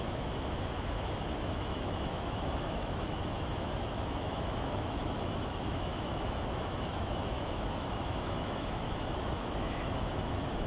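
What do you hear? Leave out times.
Jet engines of a Boeing 787 Dreamliner at taxi power, a steady even noise as the airliner rolls past.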